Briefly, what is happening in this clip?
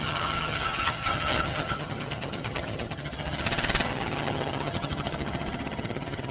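A small motor runs steadily.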